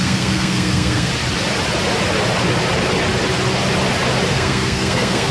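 Heavy wind rush over the microphone at speed, with a Ducati Panigale's V-twin engine running at fairly steady revs underneath.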